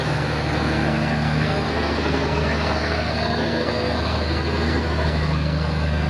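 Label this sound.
truck engine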